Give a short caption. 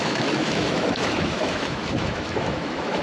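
Steady wash of the sea against a rocky cliff shore, mixed with wind on the microphone.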